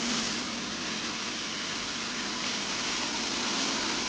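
Steady rushing hiss of a Zipper SS Super Spinner rotary extraction wand working carpet, pulling truckmount vacuum suction while it sprays hot cleaning solution, with a faint steady hum under the hiss.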